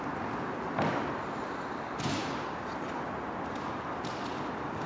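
A single thud about a second in, then a softer scraping sound just after two seconds and a few faint clicks, over a steady hiss.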